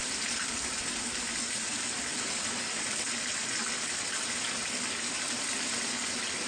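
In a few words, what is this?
rain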